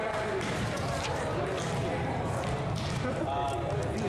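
Indistinct talking of several players and spectators in a gymnasium, with a few sharp knocks of a ball bouncing on the court floor.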